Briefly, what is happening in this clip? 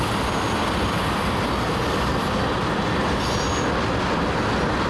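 Freight cars (tank cars, covered hoppers and autoracks) rolling past in a steady rumble of steel wheels on rail.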